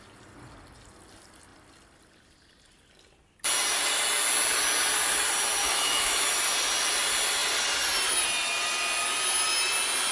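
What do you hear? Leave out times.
Handheld electric paddle mixer whirring as it stirs mortar in a bucket.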